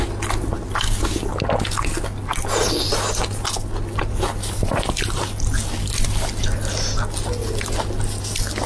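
Crisp leaf lettuce crinkling and crunching as gloved hands fold it into a wrap around saucy braised pork belly, a run of irregular crackles, with some chewing mixed in.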